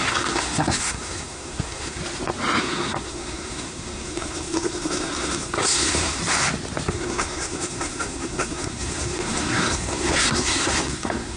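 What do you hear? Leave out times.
Pencil scratching on paper while colouring in a drawing: faint, irregular strokes, with a few louder scrapes scattered through.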